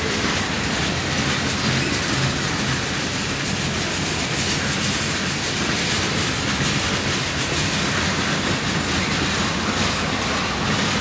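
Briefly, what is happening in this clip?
Freight train of boxcars and tank cars rolling past, its steel wheels clattering steadily over the rail joints with a continuous rumble.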